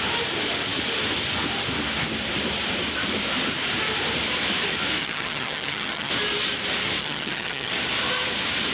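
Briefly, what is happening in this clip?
Loaded coal hopper cars of a freight train rolling past, their steel wheels on the rails making a steady rumble.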